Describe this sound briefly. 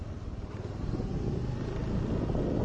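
A road vehicle running while on the move, with wind rumbling on the microphone and a faint whine that rises and falls.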